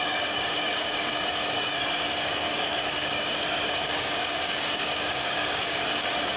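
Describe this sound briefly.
CNC router spindle running steadily with a small end mill cutting through acrylic sheet.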